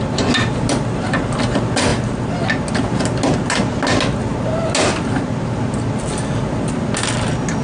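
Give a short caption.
Hand rivet gun worked in repeated hard strokes to set aircraft blind rivets through a mounting bracket into a kayak hull, giving irregular sharp clicks and snaps.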